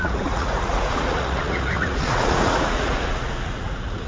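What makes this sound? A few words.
ocean waves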